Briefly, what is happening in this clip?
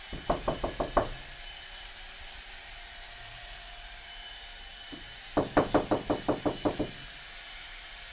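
Knocking on a door.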